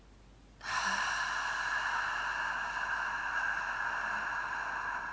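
A woman's long, steady exhalation pushed out through the lips as an 'fff' sound, starting about a second in and lasting about five seconds before fading out. It is the slow, controlled out-breath of a diaphragm-strengthening breathing exercise.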